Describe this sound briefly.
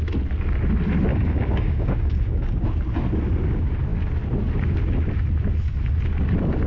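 Mountain bike rolling over a dirt trail, heard from a handlebar camera: wind buffeting on the microphone and the rumble and knocks of tyres and frame over bumps.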